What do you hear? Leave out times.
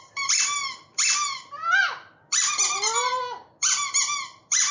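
A rubber fire-hydrant squeaky toy squeezed over and over in short squeaking bursts. A small Chihuahua answers it several times with high yaps that fall in pitch.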